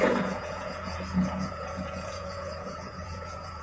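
Tracked hydraulic excavator's diesel engine running steadily as its bucket digs into a pile of loose soil, with a sharp knock at the very start and a duller thud about one and a half seconds in. A steady high buzz sits over the engine.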